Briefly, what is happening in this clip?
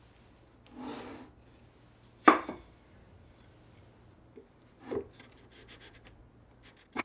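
Light knocks and clicks of wooden parts and a router bit being handled and set on a router table.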